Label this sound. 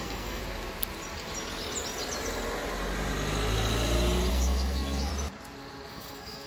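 tram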